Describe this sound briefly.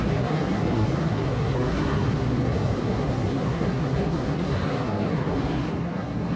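Long Island Rail Road M3 electric multiple-unit train rolling past a platform.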